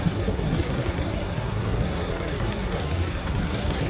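Passenger van's engine idling close by, a steady low hum, with faint voices in the background.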